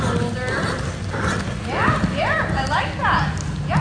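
A horse walking on the soft footing of an indoor riding arena, hoofbeats coming closer, with distant voices in the hall.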